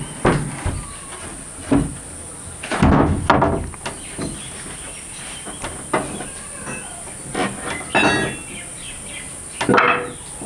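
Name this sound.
knocking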